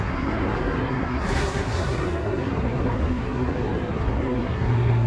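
Spinning reel being cranked in to play a hooked fish, its gears giving a steady whine that shifts pitch as the cranking speed changes, over a constant rush of wind and river noise.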